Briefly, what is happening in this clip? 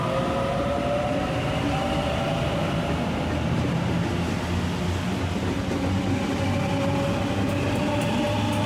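Sydney Trains double-deck electric train running along the platform.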